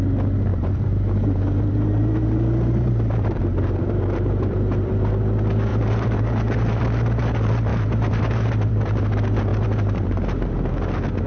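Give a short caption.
Kawasaki VN750 Vulcan's V-twin engine running under way, with wind noise on the microphone.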